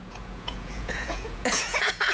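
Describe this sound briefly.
A toddler laughing in a string of short bursts separated by brief pauses.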